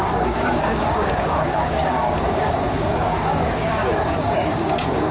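Indistinct chatter of voices from people around an outdoor stall, running on steadily, with a few light ticks, the clearest about four and a half seconds in.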